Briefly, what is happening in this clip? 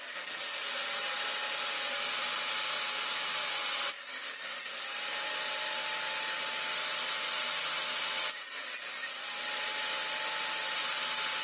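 Table saw running and cutting small wooden pieces from a pine strip pushed through on a crosscut sled. The motor's pitch dips briefly with each cut and recovers, several times over.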